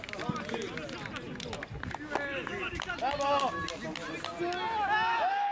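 Live sound of an amateur football match: players and onlookers shouting and calling out across the pitch, with a few sharp knocks, the loudest about two seconds in.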